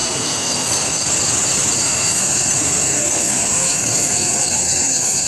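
Night insects, crickets among them, in a steady high-pitched drone, with two runs of rapid chirps at about four or five a second.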